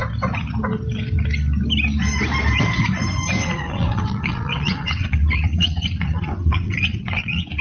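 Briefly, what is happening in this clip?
A flock of native chickens peeping and chirping in quick, high, repeated calls while pecking feed off a concrete floor with many small taps.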